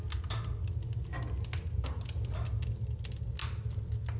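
Wood fire crackling in the firebox of a homemade wood stove: sharp, irregular pops over a steady low rumble.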